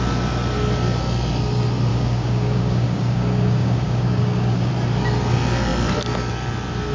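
Steady hum and whoosh of running rooftop air-conditioning equipment: a constant low drone with a steady higher tone over an even rushing hiss.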